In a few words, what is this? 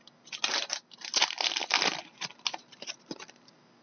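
card pack wrapper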